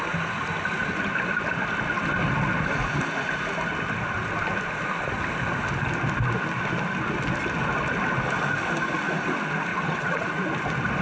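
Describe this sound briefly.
Steady underwater ambience picked up by a diver's camera: an even hiss with a constant hum, and a few faint clicks.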